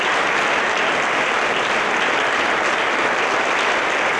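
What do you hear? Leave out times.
Concert hall audience applauding steadily.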